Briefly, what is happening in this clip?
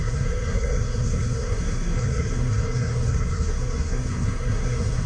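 Ultralight trike's 40-horsepower Japanese engine running steadily at low power.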